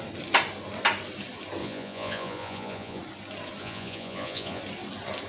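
Hot sugar syrup with green mango slices bubbling faintly in a pan, a soft fizzing with a few sharp pops. It cuts off suddenly near the end.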